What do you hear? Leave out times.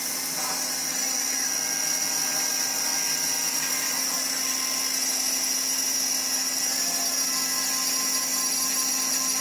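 6040 CNC router's spindle turning a single-flute carbide end mill at 15,000 RPM as it mills through bronze cymbal sheet, a steady high whine over a constant hum from the cut. The cut runs at a gentler 25 inches a minute and 15 thou deep, and does not sound too aggressive.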